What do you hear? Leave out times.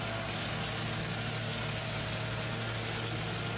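Engines running steadily, a constant low hum under a broad hiss: the air-cooled gasoline engines of an Allen 4836B bridge deck finisher working beside a concrete mixer truck.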